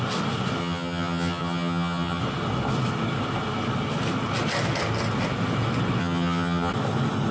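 Pot of spiced biryani broth heating on a gas burner, a steady hiss of simmering liquid as it comes to the boil, ready for the rice. A few light clicks, the clearest about four and a half seconds in.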